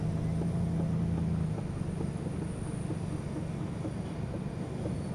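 Steady low rumble of heavy machinery running, with a low droning tone over it for about the first two seconds.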